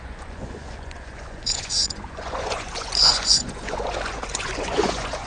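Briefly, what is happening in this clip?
Water sloshing and splashing as a speared carp is hauled in, with a few short, sharp clicks or knocks scattered through it.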